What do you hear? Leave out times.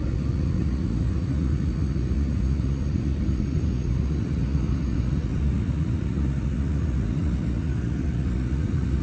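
Steady low rumble inside the cabin of an Airbus A321-200 airliner descending on approach.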